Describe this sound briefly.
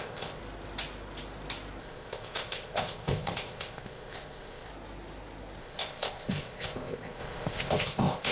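Pet carrion crow's claws clicking and tapping on a stainless-steel sheet as it steps about, in three runs of rapid sharp clicks.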